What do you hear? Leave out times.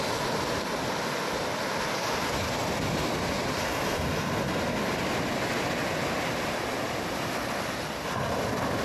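Small sea waves breaking and washing up a sandy beach.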